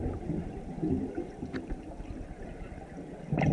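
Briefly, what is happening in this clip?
Scuba diver breathing through a regulator underwater, about five breaths: each a bubbling rumble of exhaled air and a short hiss as the regulator delivers air on the inhale.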